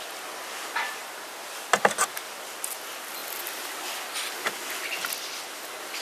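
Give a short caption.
Metal spoon clinking and tapping against a bowl and a steel cake ring while dollops of quince jam are spooned onto a sour-cream layer.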